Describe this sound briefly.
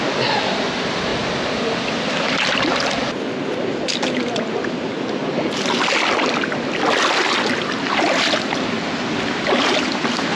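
Water splashing and sloshing in a gorge rock pool.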